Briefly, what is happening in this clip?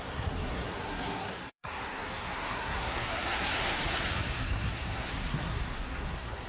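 Wind buffeting the microphone over small waves washing onto a sandy beach.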